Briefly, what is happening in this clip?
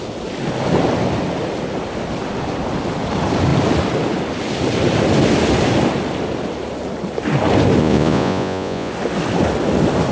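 Huge ocean waves breaking into churning whitewater, with heavy wind noise on the microphone.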